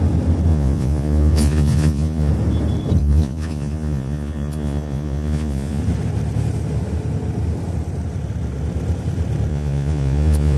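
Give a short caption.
Steady low rumble of a moving car's engine and tyres on the road, heard from inside the car, swelling and easing slightly as it drives.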